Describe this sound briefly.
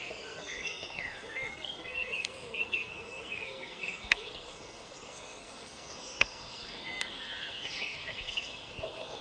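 Woodland birdsong: several small birds chirping and warbling throughout.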